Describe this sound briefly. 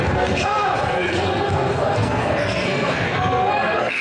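Crowd voices in a gym with a basketball bouncing on the hardwood during play.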